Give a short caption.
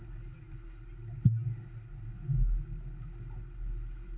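Steady low rumble of wind and water rushing past the hull of an Olson 25 sailboat sailing heeled, with four sharp knocks spread through it.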